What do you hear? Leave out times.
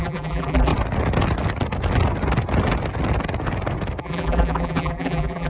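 Car driving along the road, heard from inside the cabin.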